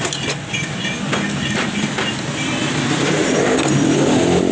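Small sharp metal clicks and taps of a screwdriver working inside an angle grinder's housing, over a steady rumble of street traffic. A vehicle grows louder near the end.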